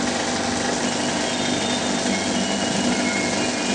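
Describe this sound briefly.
35mm cinema film projector running: a steady mechanical whirr and rattle of the projector mechanism.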